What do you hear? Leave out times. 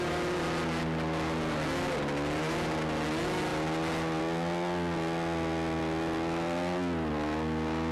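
Enduro dirt bike engines, among them a KTM EXC 200 two-stroke, revving and running, the pitch rising and falling over and over as the throttle is worked.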